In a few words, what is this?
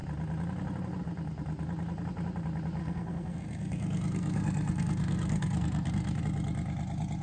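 car engine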